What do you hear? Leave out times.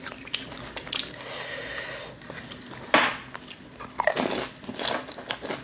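Close-miked crunching and chewing of fuchka (pani puri): crisp hollow fried puri shells, dipped in mint water, cracking between the teeth in many quick sharp crunches.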